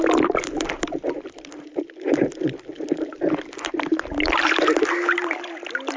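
Water splashing in three short bursts, with scattered clicks and knocks in between.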